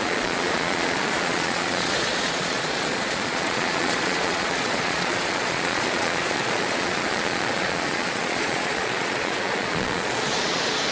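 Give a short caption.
Rain falling steadily on a corrugated metal roof: a dense, even hiss with no let-up.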